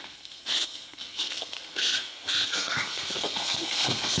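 Excited pit bull dog up close, making a few short, sharp breathy sounds, with bumping and rustling of her moving about near the end.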